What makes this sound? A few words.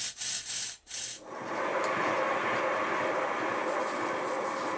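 model steam engine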